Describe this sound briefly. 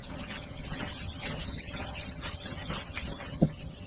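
Cicadas in the surrounding trees giving a steady high-pitched buzz.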